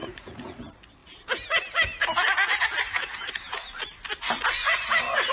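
Laughter, quieter at first and then loud, rapid and continuous from about one and a half seconds in.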